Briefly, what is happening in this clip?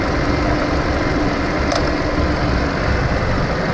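Hyundai YF Sonata inline-four engine idling steadily under the open hood.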